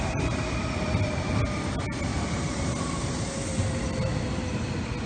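Tobu 9050 series electric commuter train passing at speed and moving away: steady rumble of steel wheels on the rails, with a faint whine that slowly falls in pitch.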